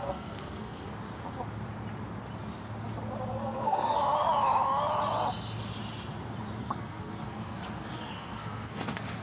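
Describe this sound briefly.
Backyard chickens calling.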